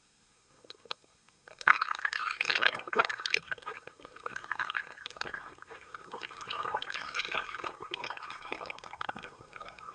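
Underwater bubbling and rushing water around the freediver's camera as he swims up toward the surface: dense crackling and popping that starts abruptly about one and a half seconds in and carries on.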